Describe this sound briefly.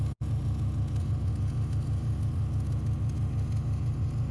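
Engine-driven welding rig running steadily, with the crackle of a 7018 stick-welding arc.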